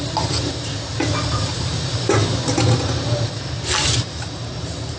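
About five light, sharp clicks and taps, spaced irregularly over a few seconds, the clearest about two and four seconds in, over faint room tone.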